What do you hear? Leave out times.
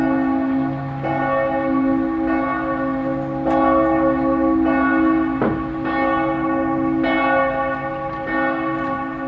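Church bells ringing in a continuous peal.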